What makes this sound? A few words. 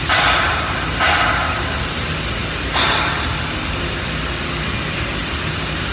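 angle grinder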